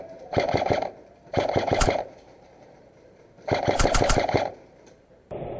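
Airsoft AR-15 rifle firing four short bursts of rapid shots, with pauses between them, echoing off the surrounding walls.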